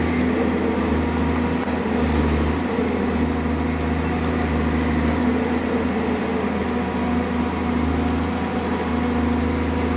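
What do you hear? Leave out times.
Forest harvester's diesel engine and hydraulics running steadily under load as the harvester head grips and handles a tree.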